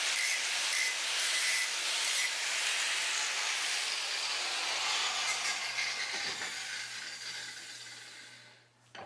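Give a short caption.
Angle grinder with an abrasive disc grinding a metal pin held in a bench vise, a loud steady hiss.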